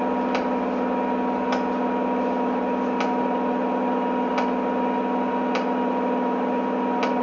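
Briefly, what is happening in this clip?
ESU sound decoder in an OO-gauge Class 92 electric locomotive model playing the standing locomotive's simulated electrical equipment.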